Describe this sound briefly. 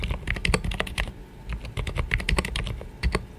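Steady fast typing on a custom mechanical keyboard fitted with Aliaz 100g silent tactile switches lubed with Krytox, Dolch PBT keycaps, in an acrylic sandwich case. A dense run of key clicks.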